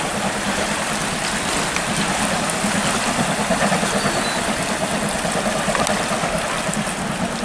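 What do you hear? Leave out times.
Seaside outdoor ambience: a steady wash of background noise with faint distant voices and a few short high bird chirps, broken by a couple of sharp clicks.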